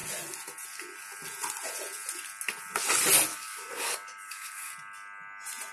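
Paper and cardstock rustling and tapping as the panels and ribbon of a handmade box card are handled, over a steady electrical buzz. The loudest rustle comes about three seconds in.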